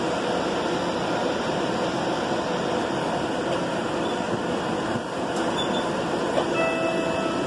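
Valley Metro light-rail train running, heard from inside the passenger car as a steady rumble. A thin, steady whine joins it about six and a half seconds in, and the noise drops off abruptly near the end.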